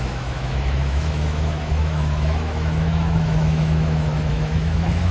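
A motor vehicle's engine running close by, its pitch stepping up twice as it revs, and growing a little louder toward the end.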